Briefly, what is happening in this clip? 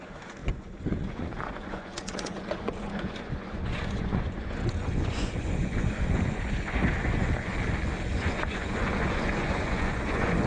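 Wind rushing over the microphone of a moving camera.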